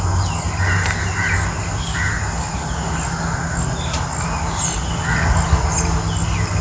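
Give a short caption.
Grey hornbills giving short calls at irregular intervals, with a couple of higher falling whistles, over a steady low rumble.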